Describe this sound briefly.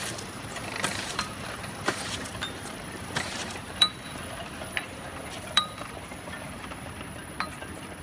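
Automatic round-bottle double-side labeling machine running steadily with a thin high whine.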